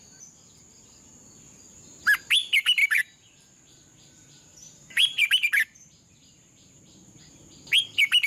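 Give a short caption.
Red-whiskered bulbul singing.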